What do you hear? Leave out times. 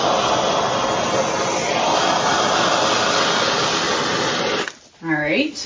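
Handheld butane torch burning with a steady hiss, passed over wet acrylic paint to pop air bubbles in the pour.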